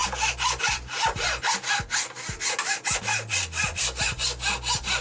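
Hand saw cutting through a strip of wood, with quick, even back-and-forth strokes, about four or five a second.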